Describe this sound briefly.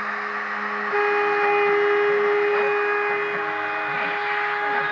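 Kress router spindle on a homemade CNC machine running with a steady high whine as its bit engraves plexiglass, while the stepper motors whine in shifting pitches as the axes move.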